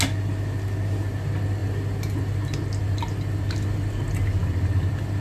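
Thick drinkable yogurt pouring from a bottle into a bowl, starting about halfway through, with a cluster of sharp clicks and drips near the end. A steady low hum runs underneath.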